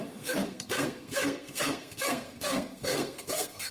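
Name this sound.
hoof rasp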